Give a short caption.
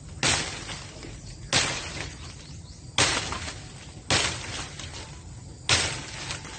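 Fallen tree branches cracking as they are snapped and pulled from the leaf litter.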